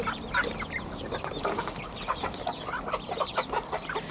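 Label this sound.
duckling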